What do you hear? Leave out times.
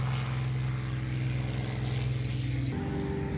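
Propeller aircraft's piston engine running at high power as the plane takes off and climbs away, a steady low drone.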